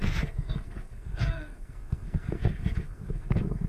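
Mountain bike riding over dirt jumps, heard from a camera on the rider: wind buffeting the microphone, tyres on dirt and the bike rattling and knocking over the bumps. A short pitched squeak rises and falls about one and a half seconds in.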